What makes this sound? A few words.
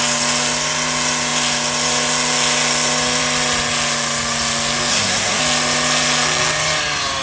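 string trimmer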